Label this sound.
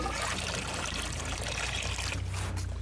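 pouring water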